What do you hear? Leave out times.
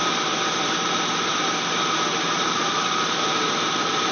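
A 2003 Mercury Grand Marquis 4.6-litre single-cam V8 running, with a steady high-pitched whine or whistle from the front accessory drive belt and pulleys.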